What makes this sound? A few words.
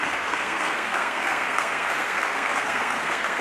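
audience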